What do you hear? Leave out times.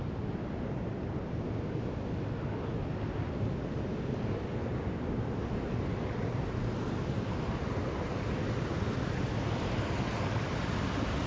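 Waterfall rushing steadily close by, slowly growing louder.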